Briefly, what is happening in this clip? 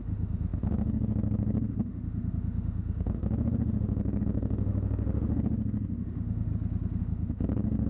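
Triumph Scrambler 1200 XC's 1200 cc parallel-twin engine running at low revs.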